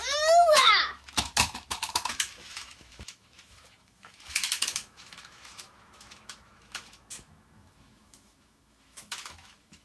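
Small plastic toys clicking and knocking as they are handled, in scattered light taps. Near the start there is a short, loud, high squeal that rises and then falls in pitch, and about halfway there is a brief hiss.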